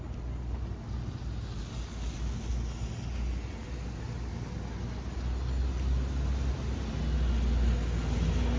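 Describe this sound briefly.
Traffic on a rain-wet city street.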